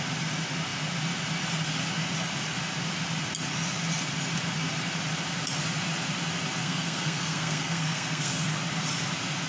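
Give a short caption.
A steady low hum under a constant hiss, the kind of drone a kitchen motor or burner gives, with a few faint clinks of a ladle against the pot.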